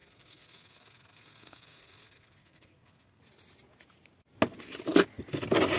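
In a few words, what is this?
paper envelopes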